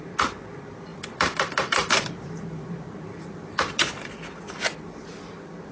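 Sharp clicks and taps of small objects being handled on a tabletop game console: one click, a quick run of about five a second or so later, then two more near four seconds in.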